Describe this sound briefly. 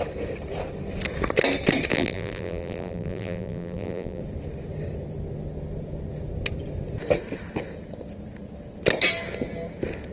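Shots from an air-powered rifle, sharp pops in quick groups.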